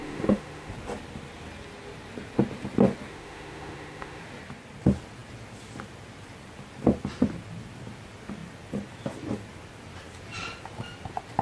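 Silicone spatula scraping and tapping against a metal mixing bowl while folding a thick batter: scattered soft knocks, the loudest about two and a half seconds in. Near the end a low bump as a bowl is handled.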